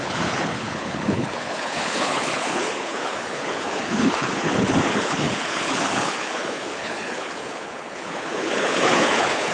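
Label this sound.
waves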